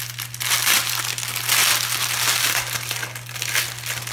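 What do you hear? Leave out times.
Clear plastic bag crinkling and rustling in bursts as a folded cotton shemagh is pulled out of it.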